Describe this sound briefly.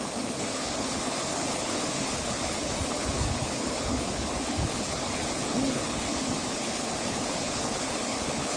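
Waterfall plunging into a pool: a steady rushing roar of falling water.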